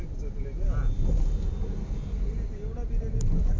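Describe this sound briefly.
Steady low rumble of a moving road vehicle, heard from on board, with voices talking over it now and then.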